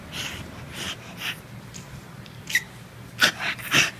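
Bull terrier puppy making its 'Tasmanian devil' play noise with its mouth open: a string of short, breathy, hiss-like bursts about every half second, with three louder, sharper ones near the end.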